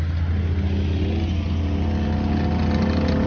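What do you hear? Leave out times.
Heavy military vehicle engines running and revving as vintage army vehicles drive past on a dirt arena, the engine pitch rising and falling with the throttle.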